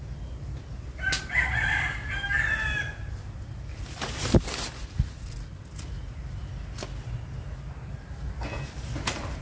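A rooster crowing once, starting about a second in and lasting about two seconds. Two sharp knocks follow around the middle, with a few fainter taps later, over a steady low rumble.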